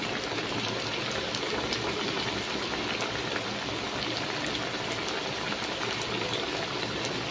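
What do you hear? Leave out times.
Potato cutlets frying in hot oil in a kadai.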